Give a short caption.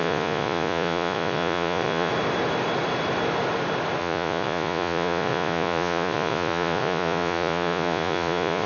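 Loud, steady machinery noise of a ship's engine room: a constant drone with a thin high whine over it that never changes.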